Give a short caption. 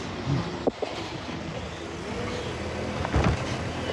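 Side-loading garbage truck running as it pulls up to the bins, with a steady whine that dips in pitch and rises again.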